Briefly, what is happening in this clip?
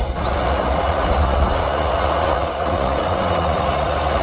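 Diesel freight locomotive in old Illinois Central paint passing.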